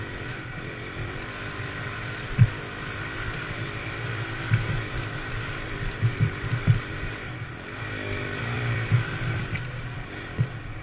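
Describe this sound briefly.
Dirt bike engine running on a forest trail, its revs rising and falling with the throttle, with frequent sharp thumps as the bike rides over bumps.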